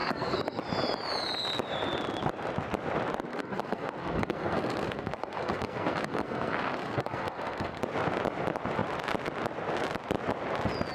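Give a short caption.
Consumer fireworks going off in rapid succession: a dense, unbroken stream of pops, bangs and crackles, with short high falling whistles at three points.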